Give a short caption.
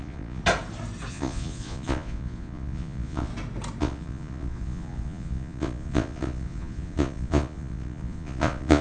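Scattered sharp metal clicks and clinks from an Allen key and steel chainring bolts on an aluminium bicycle crank spider.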